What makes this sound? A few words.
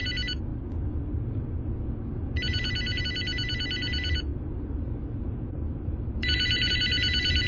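telephone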